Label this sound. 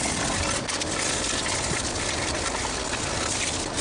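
sanding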